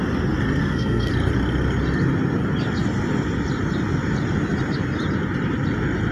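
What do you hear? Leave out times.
Outdoor ambience: a steady low rumble with faint, scattered bird chirps.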